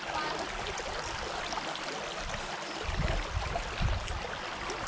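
Small ripples lapping at the shallow lake edge, a steady wash of water. From about three seconds in, gusts of wind rumble on the microphone.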